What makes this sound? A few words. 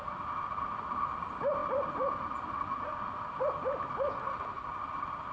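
bird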